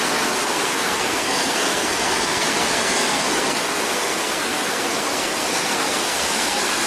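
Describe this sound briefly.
Sea waves washing and breaking on a beach, with wind buffeting the microphone.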